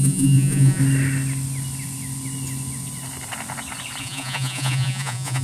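A white-tailed deer eating from a plastic feed bowl, with rapid, irregular crunching and clicking from about halfway through. Before that, a low steady hum swells and fades, and insects buzz faintly and high throughout.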